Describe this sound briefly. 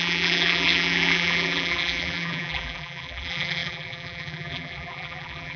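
Modified 4x4 mud truck's engine revving as it drives through a water-filled mud pit.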